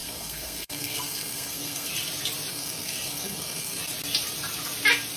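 Shower spray running steadily onto a wet monk parakeet on its shower perch, with two short high calls from the bird near the end.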